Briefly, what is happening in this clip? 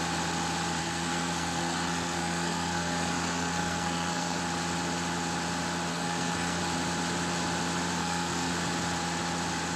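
Massey Ferguson 399 tractor's six-cylinder diesel engine running at a steady speed under way, with a thin high whine over the engine note. The sound holds even, with no change in speed or load.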